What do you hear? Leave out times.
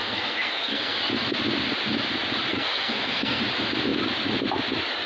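Outdoor ambience.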